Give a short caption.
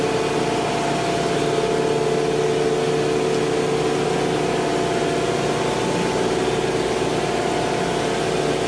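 Ice plant refrigeration machinery, electric motors and compressors, running steadily: a loud, constant machine hum with a held mid-pitched drone.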